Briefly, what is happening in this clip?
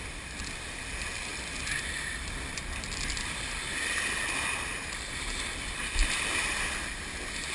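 Wind buffeting a GoPro's microphone over small waves washing onto a sandy shore, with a few brief knocks, the loudest late on.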